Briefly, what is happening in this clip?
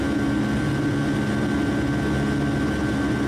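Rolls-Royce RB211 turbofan engines of a Boeing 757-200 heard from inside the cabin during the climb: a loud, steady rush with a steady high whine and a low drone that wavers in and out.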